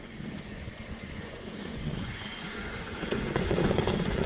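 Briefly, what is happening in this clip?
Mountain bike descending a dirt downhill trail: tyres rolling and scrubbing over dirt, the bike rattling over bumps, with wind on the microphone.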